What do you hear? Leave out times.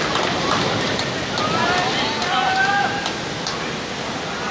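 Players shouting and calling across an outdoor football pitch.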